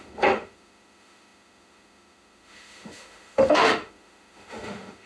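A wooden board set down on a wooden workbench: one sudden knock with a short clatter about three and a half seconds in, after some quieter handling.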